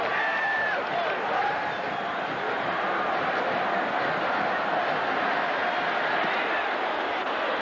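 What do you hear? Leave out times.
Large stadium crowd cheering steadily in a sustained ovation for the home team's defense after a stopped run.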